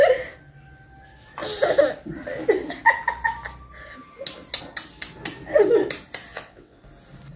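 Women and a toddler laughing and giggling in short bursts, with a few sharp clicks partway through.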